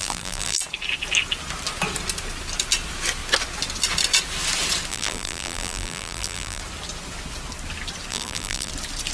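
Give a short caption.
Hot maple syrup trickling and pouring from the evaporator's draw-off valve through a felt filter into a pot.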